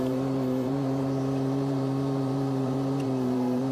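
John Deere compact excavator's diesel engine running steadily at working speed as it digs, its note sagging slightly near the end under hydraulic load.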